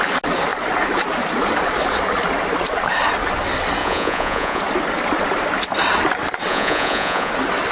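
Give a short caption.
Steady rushing of running water from a stream.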